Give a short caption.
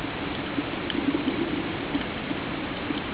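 Underwater reef ambience: a steady hiss with a dense, irregular crackle of faint ticks and a few sharper clicks.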